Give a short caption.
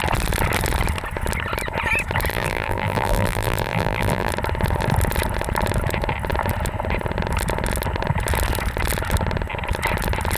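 Hok skis running over deep snow behind a pair of pulling dogs: a continuous hiss of sliding with dense, irregular crackles and scrapes.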